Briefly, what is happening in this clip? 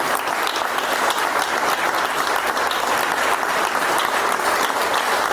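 A group of people applauding with steady clapping.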